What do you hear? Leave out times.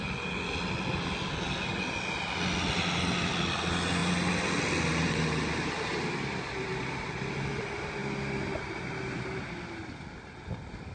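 Kubota M6040SU tractor's diesel engine working under load while its rotary tiller churns through a flooded rice paddy.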